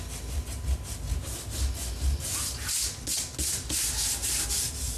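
Hand rubbing briskly over the surface of a painting on paper, lifting off dried masking fluid: quick scratchy strokes a few times a second, with a few louder strokes about three seconds in.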